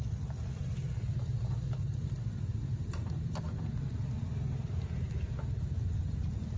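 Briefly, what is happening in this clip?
Meatballs deep-frying in a pot of oil, crackling, while metal tongs stir and turn them and click against the pot.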